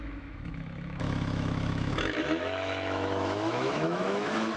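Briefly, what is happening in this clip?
Renault Mégane 4 RS turbocharged 1.8-litre four-cylinder running through a straight-through custom stainless exhaust with no middle silencer.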